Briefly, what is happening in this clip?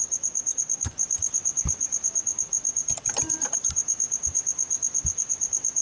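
Cricket chirping steadily: a high-pitched trill of rapid, evenly spaced pulses that never breaks, with a few faint clicks.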